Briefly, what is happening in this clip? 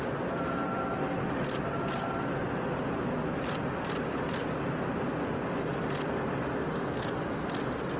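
Steady waterfront background noise, a dense hiss and rumble.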